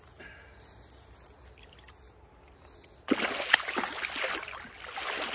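A muskie thrashing and splashing in shallow water as a hand grabs it, starting about halfway through with a burst of loud, choppy splashes that goes on for a few seconds.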